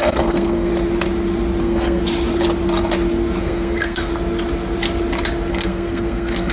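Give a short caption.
A plastic treat ball being nudged and rolled by a Burmese cat, the treats inside rattling: short clicks.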